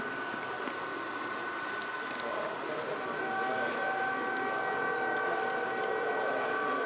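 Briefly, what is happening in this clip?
H0 scale model train running along the layout track, with a steady high whine throughout over the murmur of voices in a large hall. Several brief held tones at a few pitches at once come and go.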